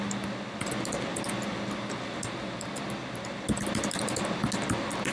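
Typing on a computer keyboard: quick key clicks in two short flurries, one about a second in and a busier one in the second half, ending with one harder keystroke.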